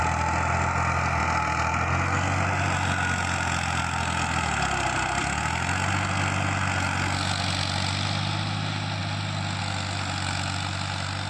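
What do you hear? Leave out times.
Al-Ghazi tractor's diesel engine running steadily as it pulls a tine cultivator through dry soil.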